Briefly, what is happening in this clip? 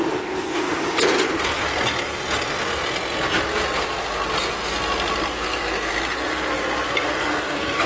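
Excavator and dump truck diesel engines running steadily with a held whine, and sharp clanks of rock and bucket striking.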